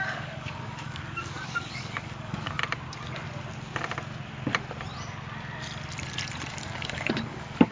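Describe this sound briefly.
A wooden spoon scrapes and knocks against a stainless steel bowl as flour and water are stirred into a dough.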